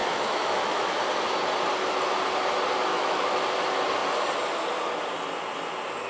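Jobsite table saw running at full speed, a steady even motor and blade whine with no cutting, easing slightly in level near the end.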